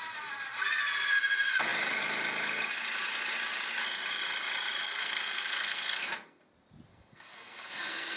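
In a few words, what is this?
power drill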